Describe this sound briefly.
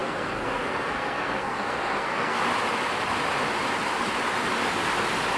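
Heavy rain pouring onto a wet paved street: a dense, steady hiss.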